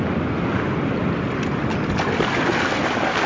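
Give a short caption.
Water splashing as a person runs through shallow lake water, with wind noise on the microphone.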